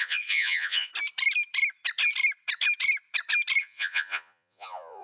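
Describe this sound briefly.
Grey francolin calling.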